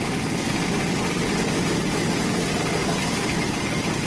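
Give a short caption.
An engine or motor running steadily: a continuous low rumble with no breaks or changes.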